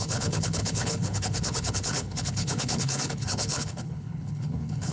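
Sandpaper rubbed quickly back and forth on a copper refrigerant tube, a rapid run of scratchy strokes that eases briefly about four seconds in. The tube is being cleaned to bare shiny metal before it is brazed. A steady low hum runs underneath.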